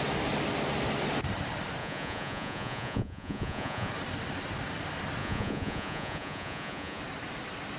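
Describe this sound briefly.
The 4.6-litre V8 of a 2006 Ford E250 van idling steadily under the open hood, heard as a low steady hum under an even rushing hiss.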